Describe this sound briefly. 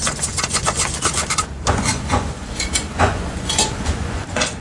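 Metal clinking and clicking as a coiled steel spring is pried out of an old circular saw's metal housing with pliers.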